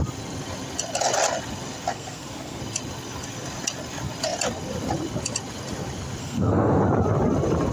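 A vehicle travelling along an unpaved dirt road: steady engine and road noise with a few sharp clicks. It gets louder about six seconds in.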